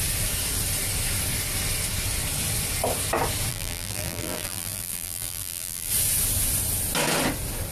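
Cauliflower stir-fry with dried shrimp and garlic sizzling steadily in a frying pan over low heat. A spatula clicks and scrapes against the pan a couple of times about three seconds in, knocks loudest about seven seconds in, and clicks again near the end.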